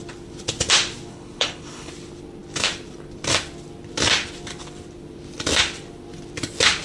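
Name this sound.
spice jar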